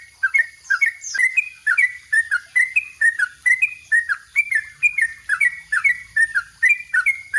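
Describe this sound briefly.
Yellow-vented bulbul (trucukan) singing its long 'double roll'.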